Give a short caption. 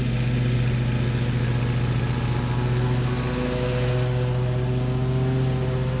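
Wright Stander stand-on commercial mower's engine running steadily under load while cutting grass, growing louder as it passes close by mid-way and easing off as it moves away.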